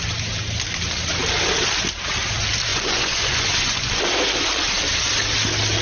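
Steady low hum of a boat's engine running, under an even rushing hiss of wind and water.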